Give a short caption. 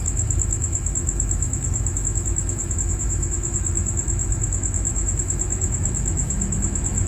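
A steady, high-pitched insect trill, like a cricket's, runs on without pause over a low, continuous rumble.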